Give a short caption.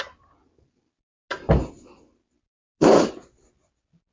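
Clunks and knocks of a partly stripped two-stroke trimmer engine and hand tools being handled on a workbench.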